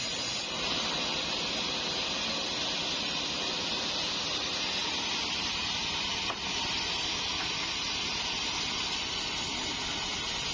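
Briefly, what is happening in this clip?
Large sawmill band saw running steadily and ripping trembesi (rain tree) wood, a continuous hissing whine of the blade in the timber.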